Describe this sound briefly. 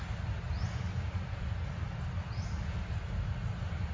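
Forest ambience: a steady low rumble.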